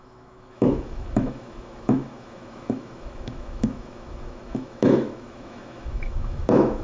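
Small brass-headed hammer tapping a stainless steel valve pin, a series of sharp, irregularly spaced taps, some light and a few harder. The blows drive the pin's spike into the PTFE ball that forms the valve seat.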